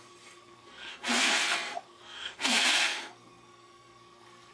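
Two short, sharp bursts of breath from a person, about a second and a half apart, each a loud hiss lasting under a second.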